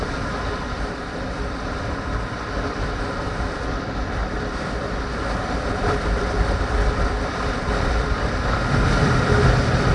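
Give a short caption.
Wind rushing over the microphone of a moving sportbike, with the 2010 Yamaha R1's inline-four engine running underneath.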